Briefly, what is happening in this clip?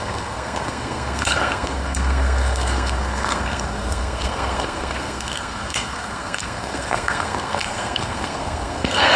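Close-miked chewing of a sauced hot chicken wing, with a few sharp wet mouth clicks.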